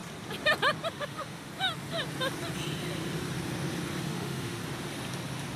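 A city bus engine running close by, a steady low hum that comes up about halfway through, over street traffic noise.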